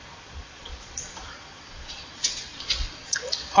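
Computer keyboard being typed on: a short, irregular run of faint key clicks.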